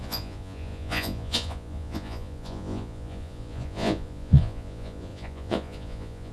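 A camera bag being unzipped and handled: scattered short zipping and clicking sounds, with a soft thump a little before the middle.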